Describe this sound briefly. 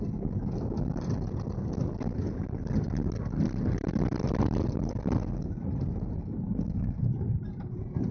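Steady low rumble of a car's engine and tyres on an unpaved dirt road, heard from inside the cabin.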